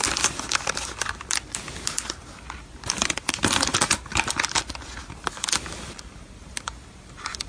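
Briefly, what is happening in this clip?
Blind-box packaging being handled and opened: small cardboard boxes and plastic charm bags rustling, crinkling and tearing in irregular bursts with sharp clicks.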